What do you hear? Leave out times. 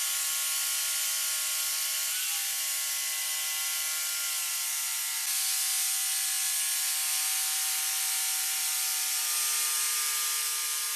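Scattered light clicks and knocks of hands setting the jig's pivot screw and clamping the workpiece.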